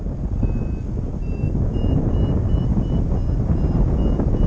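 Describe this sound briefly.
Wind buffeting the microphone in flight, the loudest sound throughout, with a paragliding variometer beeping in short high tones that step up and down in pitch, signalling that the glider is climbing in rising air.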